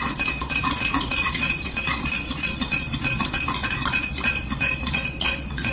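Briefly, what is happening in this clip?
A metal spoon stirring a chocolate mixture in a stainless steel cup.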